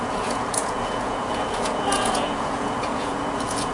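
Plastic kandi beads clicking faintly now and then as they are picked off the cut thread of a peyote-stitch panel by hand.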